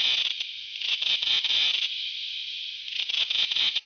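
Cicada calling: a loud, shrill buzz laced with rapid clicks. It eases slightly about halfway through, swells again, then cuts off suddenly.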